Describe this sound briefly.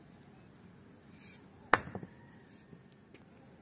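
Axe chopping into a short upright log and splitting it.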